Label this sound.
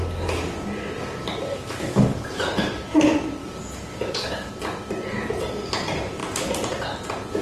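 signer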